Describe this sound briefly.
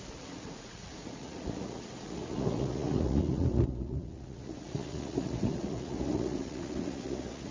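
Steady rain with thunder rumbling in long rolls.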